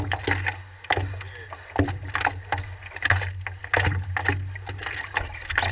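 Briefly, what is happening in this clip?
Water slapping and splashing against the nose of a stand-up paddleboard and a camera mounted on it, in quick irregular bursts over a steady low rumble.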